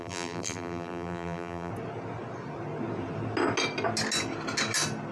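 A metal spoon and glass bowls clinking: a quick run of sharp, ringing knocks about three and a half seconds in, as the dishes are set down and picked up. A small single click comes earlier, over a faint steady background hum.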